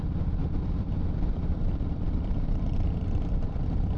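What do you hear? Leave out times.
A vehicle underway on the road.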